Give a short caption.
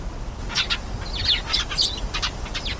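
Domestic canary singing: long runs of quick, high chirps and trills, broken by short pauses between phrases.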